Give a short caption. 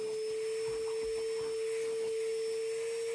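Vacuum motor running steadily with a constant whine, with the nozzle scraping, knocking and rubbing against surfaces.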